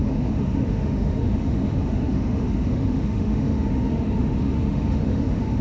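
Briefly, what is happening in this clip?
Airbus A319 cabin noise on final approach from a seat beside the wing engine: a steady low jet-engine and airflow rumble with a thin, constant whine running through it.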